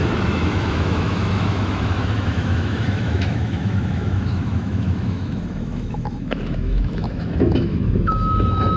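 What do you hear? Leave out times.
Diesel engine of a wheeled grapple skidder running steadily as it works the muddy road with its blade.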